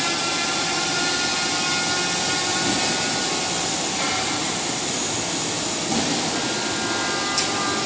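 Vertical automatic stone profile machine running: a steady mechanical hum and hiss with several held whining tones from its row of grinding-head motors. A short sharp click comes near the end.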